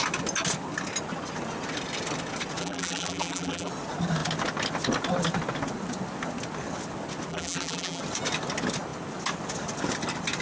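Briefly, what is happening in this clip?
Garage work noise: scattered clicks, clinks and knocks of hand tools and metal wheel and axle parts.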